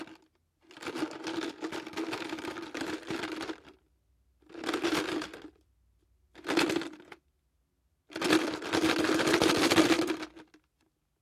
Sound effects > Objects / House appliances
The clatter of ice cubes in a plastic cup. Recorded at a recording studio.
food, restaurant, cold, drink, foley, cup, cubes, kitchen, water, bar, ice, cooking